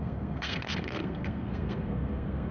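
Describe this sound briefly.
Steady low rumble inside a 2017 Toyota minivan's cabin, the vehicle and its ventilation running.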